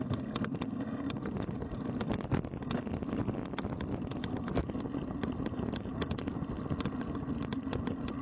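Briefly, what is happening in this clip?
Steady noise of riding a road bicycle, as heard from a camera mounted on the bike: wind on the microphone and a rumble from tyres on the road, with frequent sharp clicks and knocks.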